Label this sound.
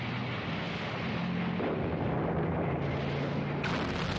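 aircraft engine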